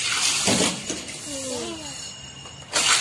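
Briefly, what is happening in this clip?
Plastic toy race track pieces and toy cars clattering and rattling as they are handled.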